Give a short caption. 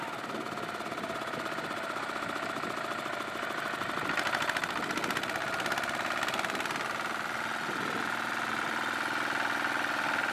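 Single-cylinder diesel engine of a two-wheel walking tractor running steadily as it pulls a loaded rice trailer through deep mud, with a steady high whine over the engine note.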